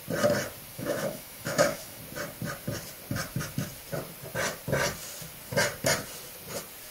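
A red pen drawing on paper: a run of short strokes, several a second, stopping about six and a half seconds in.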